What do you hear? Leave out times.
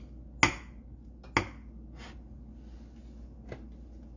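Stainless steel slotted turner knocking and scraping against a nonstick frying pan as an egg roll is rolled. There are scattered sharp clicks.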